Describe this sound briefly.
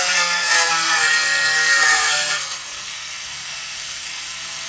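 Angle grinder cutting steel tubing in three long passes, its whine sagging in pitch as the disc bites and recovering as it eases off. Between the cuts it keeps running more quietly.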